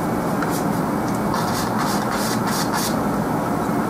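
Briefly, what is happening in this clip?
Paintbrush stroking and scrubbing oil paint onto canvas, in four runs of quick scratchy strokes with short pauses between them. A steady low hum runs underneath.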